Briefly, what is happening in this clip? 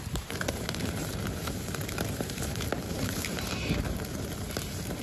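Charcoal grill fire crackling and popping under a steady hiss of food sizzling on the wire grate.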